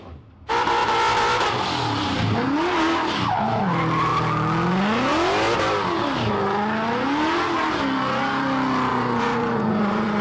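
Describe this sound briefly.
Drift cars sliding under power: the Dodge Viper's V10 is revved up and down again and again against screeching, spinning tyres.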